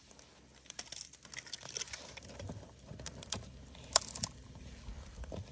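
Light crinkling and rustling with scattered sharp clicks and taps, the loudest about four seconds in.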